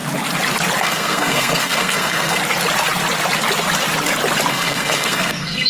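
Shallow stream flowing and trickling, a steady water sound with small splashes. Near the end it cuts off abruptly and birds start chirping.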